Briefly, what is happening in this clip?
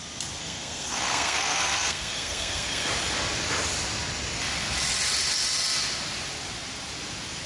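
Construction-site background noise.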